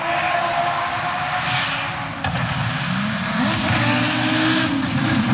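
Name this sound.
rally car engine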